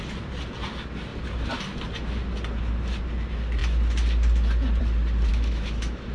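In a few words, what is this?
wind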